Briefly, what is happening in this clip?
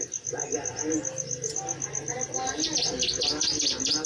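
Young prenjak gunung (a prinia) singing in its cage: long bouts of rapid, evenly repeated high ticking notes, with three bouts separated by short pauses.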